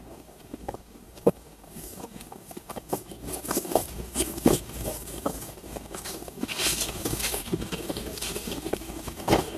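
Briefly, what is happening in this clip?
Rustling and crinkling of a dark protective work coverall being pulled on over the arms and shoulders, with scattered light taps and clicks.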